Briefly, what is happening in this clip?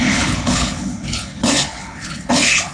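Dry grated coconut pouring and rustling into a stainless steel bowl. A spoon scrapes the rest out of the other steel bowl.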